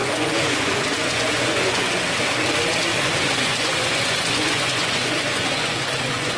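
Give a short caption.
Model electric trains running on a layout: a steady whirr and rattle of small motors and wheels on track.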